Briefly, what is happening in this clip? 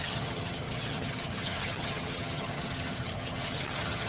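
Thin plastic food-prep gloves crinkling and soft squishing as melon balls are handled and pressed onto shaved ice, with a few sharp clicks. A steady machine hum runs underneath throughout.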